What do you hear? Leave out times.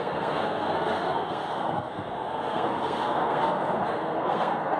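São Paulo Metro train running past along the station platform: a loud, steady rumble of steel wheels on the rails and car bodies moving at speed.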